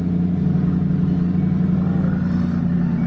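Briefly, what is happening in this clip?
Cold start of a Ford Mustang Boss 302's 5.0-litre V8 through its stock exhaust. After a few short beeps.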